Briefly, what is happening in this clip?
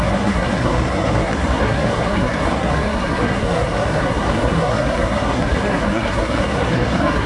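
British Rail Class 08 shunter's English Electric six-cylinder diesel engine idling steadily.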